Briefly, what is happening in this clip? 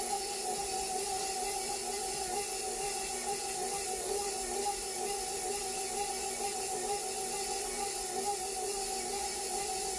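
Electric stand mixer running at a steady speed, its flat beater creaming soft cookie dough in a stainless steel bowl: an even motor hum that does not change.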